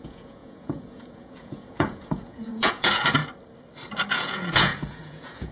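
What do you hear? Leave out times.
A knife and other kitchen items handled and set down on a wooden cutting board.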